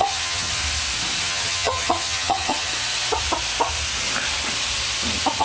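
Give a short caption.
A rooster clucking and calling in short bursts again and again.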